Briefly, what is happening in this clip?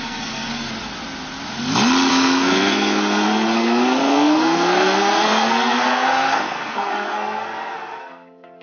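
Lamborghini Gallardo 5.0 V10 engine revving up and down.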